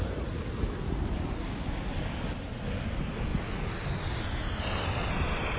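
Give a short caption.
Surf breaking and washing against the boulders of a rock jetty, with strong wind buffeting the microphone.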